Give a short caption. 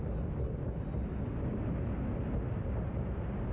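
Steady rush of wind on the microphone over the rumble of the Steel Dragon 2000 steel roller coaster train running along its track at speed.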